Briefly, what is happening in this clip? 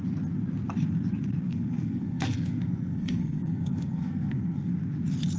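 Steady low background hum from an open video-call microphone, with a few faint clicks.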